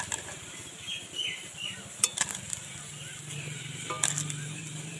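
A metal slotted spoon clinking a few times, about two seconds apart, as freshly fried fritters are lifted out of the oil and tipped onto a plate, over a steady low hum.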